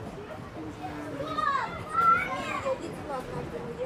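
Background voices with high-pitched children's shouts and calls, loudest a little past the middle.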